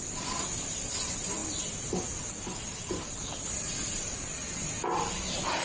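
A thin yufka flatbread sheet being handled with a wooden stick on a gas-heated sac griddle. A few soft taps and rustles come first, then a cluster of sharper knocks and dry rustling starts about four and a half seconds in, as the sheet is lifted and turned over.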